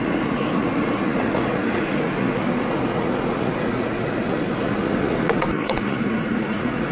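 Steady hiss and hum of room noise picked up by a home camcorder's microphone, with three sharp clicks close together about five and a half seconds in.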